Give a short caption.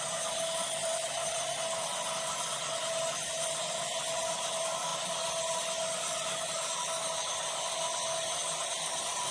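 Steady buzzing hum from sound-equipped HO scale model GE Dash 9-44CW locomotives: the diesel engine sound of their ESU LokSound decoders, played through small onboard speakers.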